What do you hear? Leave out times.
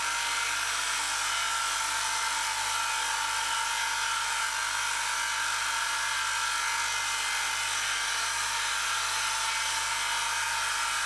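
Electric motor of an oil friction test rig spinning a steel roller against a block pressed down by a lever arm loaded with an extra 1 kg, the contact lubricated with 10W-40 engine oil. It gives a steady whine made of several held tones over a grinding hiss, unchanging throughout.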